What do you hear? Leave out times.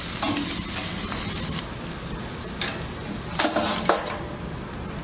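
T-bone steaks sizzling over charcoal on a grill grate, with a steady hiss and scattered crackles.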